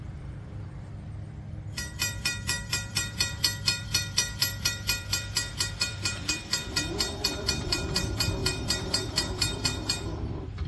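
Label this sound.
crossing bell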